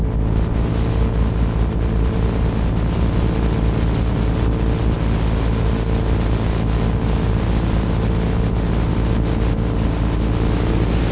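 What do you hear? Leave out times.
Steady low electrical hum and hiss from blank videotape playback.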